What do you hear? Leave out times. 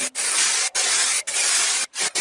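Spray coating hissing onto a carbon fiber wing in long steady stretches, cut off briefly again and again.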